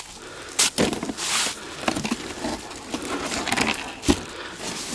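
Irregular crunching, crinkling and rustling with scattered knocks as gear is handled on ice and snow, with a dull thud near the end.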